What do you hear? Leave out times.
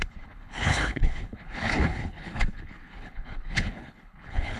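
Footsteps on a dirt woodland trail.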